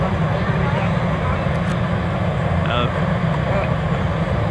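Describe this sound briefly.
NASA crawler-transporter's diesel engines running under load as it carries the SLS rocket, a steady low drone that holds even throughout.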